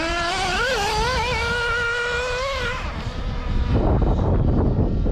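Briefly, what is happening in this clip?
Novarossi nitro engine of a Kyosho Inferno MP10 buggy revving hard as it is driven, its pitch climbing with each burst of throttle and dropping back.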